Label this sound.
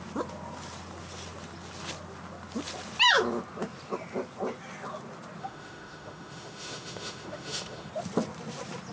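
puppy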